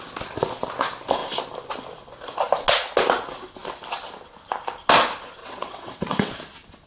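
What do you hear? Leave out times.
Unpacking a battery charger and its cables from a cardboard box: scraping and rustling of cardboard, cables and plastic.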